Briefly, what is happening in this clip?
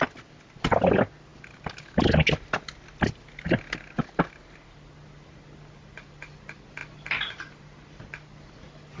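Scattered sharp clicks and scrapes of a hand tool prying fabric tacks out of a wooden speaker frame.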